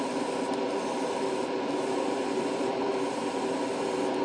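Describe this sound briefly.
Airbrush compressor running steadily with a motor hum, while air and paint hiss from the airbrush, the hiss thinning briefly here and there as the trigger is eased.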